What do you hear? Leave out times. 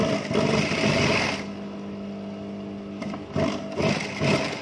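Sewing machine stitching a seam slowly in three short runs, with a steady hum in between.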